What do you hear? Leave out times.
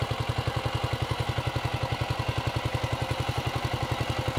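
Kamco power tiller's single-cylinder diesel engine running steadily with an even, rapid chugging rhythm while it drives cage wheels through flooded paddy mud.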